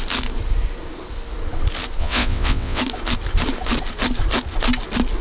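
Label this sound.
fish scaling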